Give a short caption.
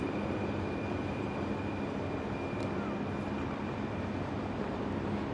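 Rhaetian Railway electric passenger train rolling past close by: a steady rumble of wheels on the track.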